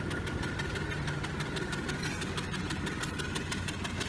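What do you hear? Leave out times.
Diesel-electric locomotive's engine working hard as it hauls a passenger train past, a steady deep drone that grows slowly louder.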